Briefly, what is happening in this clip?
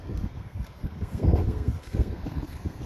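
Wind buffeting the microphone in uneven gusts, a rough low rumble that swells and drops irregularly.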